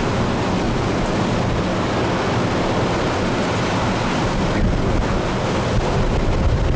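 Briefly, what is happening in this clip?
Hurricane-force winds blowing hard and without letup, buffeting the microphone in a loud, steady rush.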